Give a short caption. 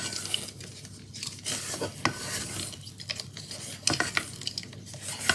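Silicone spatula stirring and scraping thick cake batter around a stainless steel mixing bowl as flour is mixed by hand into creamed butter, in irregular strokes with occasional sharper knocks against the bowl.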